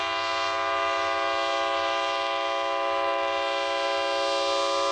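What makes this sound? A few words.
train horn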